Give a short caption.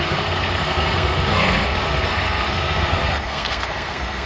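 Prusa MK3S-based 3D printer (Caribou/Zaribo conversion, running Klipper firmware) printing: stepper motors whirring under steady fan noise with a few fixed tones.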